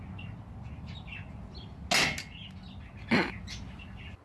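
Two shots from a BB pistol, about a second and a quarter apart, each a sharp crack with a brief ring after it.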